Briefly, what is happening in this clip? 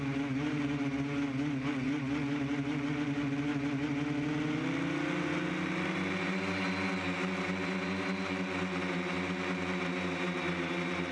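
Drone motors and propellers whining steadily, heard through the drone's own camera.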